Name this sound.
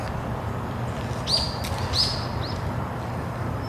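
bird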